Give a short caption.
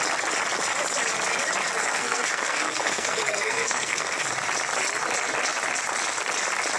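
Theatre audience applauding.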